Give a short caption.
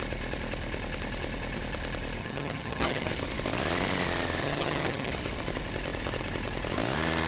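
Motorcycle engine running steadily at low revs.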